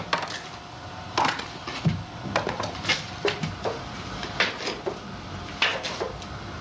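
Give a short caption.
Playing cards flicked one at a time from a deck and landing on a wooden floor: a dozen or so irregular, sharp clicks and snaps.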